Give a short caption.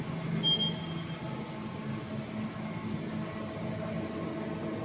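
Steady hum of factory machinery.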